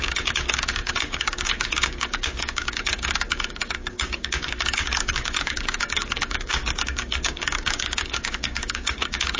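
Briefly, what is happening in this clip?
Fast typing on a Drop Carina 60% hot-swap mechanical keyboard fitted with 67-gram Gateron linear switches and PBT keycaps: a steady stream of key clacks with a few short pauses.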